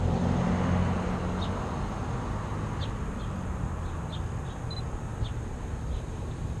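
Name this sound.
camera shutter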